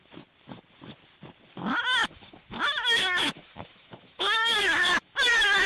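An animal calling again and again, with faint clicks at first. The calls are pitched cries that rise and fall in pitch; they start about two seconds in and grow longer and louder toward the end.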